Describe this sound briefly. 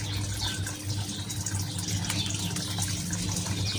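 Steady rushing background noise with a constant low hum.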